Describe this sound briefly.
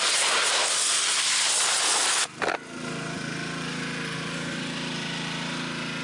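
Pressure washer jet blasting into a pile of dirty snow, a loud rushing hiss.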